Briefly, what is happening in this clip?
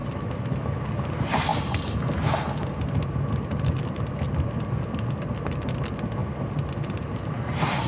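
Cabin sound of a 1985 Cadillac Cimarron driving on a wet road in rain: a steady low rumble of engine and tyres.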